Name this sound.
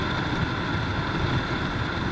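motorcycle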